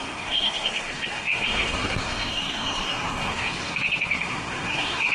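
Bald eagle calling: thin, high chattering notes in quick runs, with a run about four seconds in and a louder one near the end, over a steady faint hiss.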